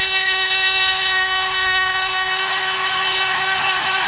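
A single long note from a distorted electric guitar, sustained at a steady pitch with no vibrato.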